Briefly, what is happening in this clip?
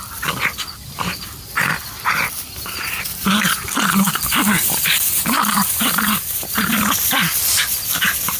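Two small dogs, one a dachshund, play-fighting, giving short growls and barks in quick succession.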